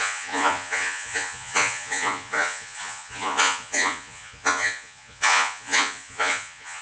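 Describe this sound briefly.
Steel spoon stirring diced potatoes and capsicum in a kadhai, scraping and clinking against the pan in repeated strokes, with a few louder knocks, over a faint hiss.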